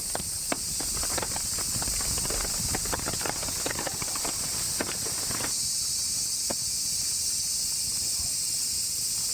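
Heavy rain falling: a steady high hiss, with many sharp close ticks and pattering over the first half that thin out abruptly about five and a half seconds in.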